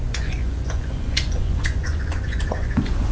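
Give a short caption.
A child quietly chewing chocolate.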